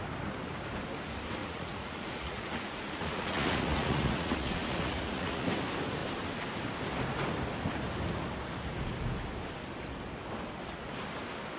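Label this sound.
waves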